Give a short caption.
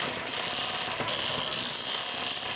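Electric hand mixer running steadily, its twin beaters whirring through thick cake batter.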